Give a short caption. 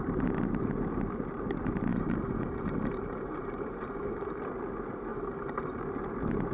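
Bicycle rolling along a rough, patched asphalt lane.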